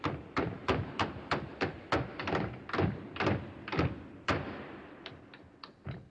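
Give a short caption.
Tap shoes striking a stage floor in an unaccompanied tap break.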